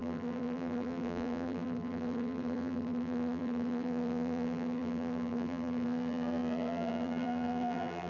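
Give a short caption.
Madrid Metro train standing at the platform, its onboard equipment giving a steady electric hum.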